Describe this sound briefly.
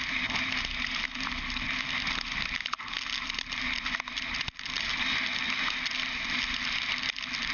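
Steady rush of wind and road noise over a camera mounted outside a moving vehicle, with a gusty low rumble.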